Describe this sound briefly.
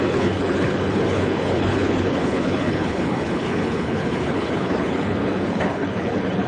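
A steady, loud rumbling din with a low, even hum running under it, and voices faintly in the background.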